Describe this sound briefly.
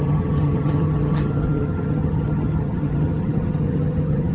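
Airbus A319 cabin noise heard inside the cabin during descent: a loud, steady roar of engines and airflow.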